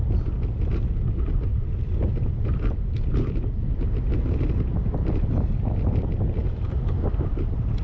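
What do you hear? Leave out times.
Wind buffeting the microphone of a camera on a moving bicycle: a steady low rumble, with scattered small clicks and rattles from the bike over the path surface.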